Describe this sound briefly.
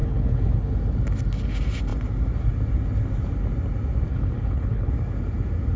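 Car interior road and engine noise while driving: a steady low rumble.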